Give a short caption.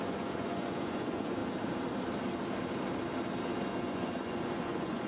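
Helicopter in flight heard from inside its cabin: a steady engine and rotor din with a few constant whining tones running through it.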